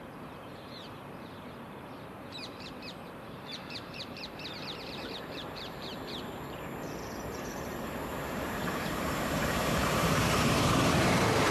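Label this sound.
train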